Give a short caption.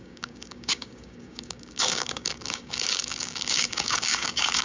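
Foil wrapper of a Donruss football card pack being torn open and crinkled by hand.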